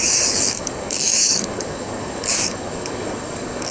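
Ryobi Ultra Power 800 spinning reel cranked in short spurts, the 0.8 PE braided line rubbing and hissing as it winds on. Four short bursts of scratchy hiss, with pauses between them.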